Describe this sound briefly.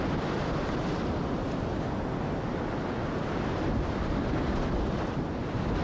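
Whitewater cascade rushing loudly and steadily, with wind buffeting the microphone.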